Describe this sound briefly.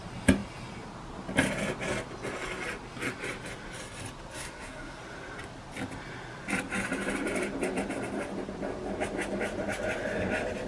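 Sharpie marker scratching over cardboard as the outline of a motorcycle frame tube is traced, with the cardboard rustling against the frame.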